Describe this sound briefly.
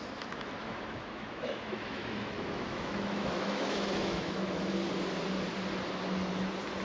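Steady outdoor traffic and background noise in a wet car park.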